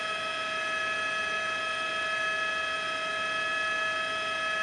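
Steady mechanical whine of a helicopter carrying the aerial camera: several fixed high tones over a constant hiss, unchanging throughout.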